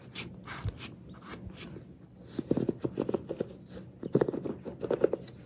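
Fingertips running over the wooden pins of a bamboo paddle hairbrush, giving a dense patter of small clicks that comes in clusters and gets busier from about two seconds in.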